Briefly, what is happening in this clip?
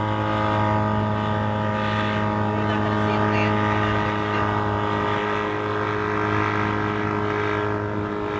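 Gyrocopter's engine and propeller droning steadily in flight, the sound swelling and easing slightly.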